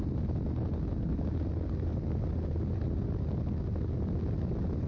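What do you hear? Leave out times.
Steady wind rush buffeting the action camera's microphone at highway speed, about 110 to 130 km/h, over the low, even drone of a KTM 390 Duke's single-cylinder engine cruising.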